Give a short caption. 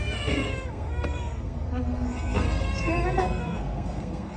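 Tabby cat meowing several times.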